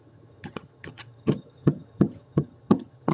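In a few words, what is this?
fork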